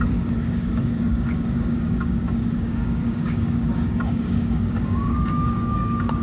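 Airbus A320 cabin at the gate: steady rushing air-conditioning noise with a constant low hum, and a few faint brief higher tones over it.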